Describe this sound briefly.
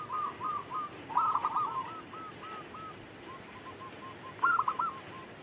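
Zebra dove (perkutut) cooing over and over.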